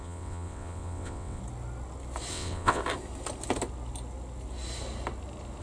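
Small metal hobby tools, tweezers and side cutters, set down on a workbench: a few sharp clinks about two and a half to three and a half seconds in, with light handling rustle, over a steady low hum.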